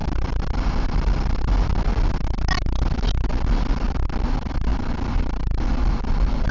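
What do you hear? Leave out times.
Loud, steady rumble of a car driving, heard from inside the cabin, mostly deep low-end road and engine noise.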